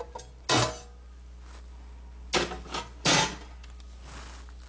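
Metal clattering as the Motorola Spectra radio's sheet-metal cover is lifted off the chassis and handled: a few small clicks, then three sharp clanks that ring briefly, the loudest about a second in and about three seconds in.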